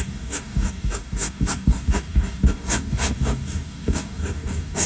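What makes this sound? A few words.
marker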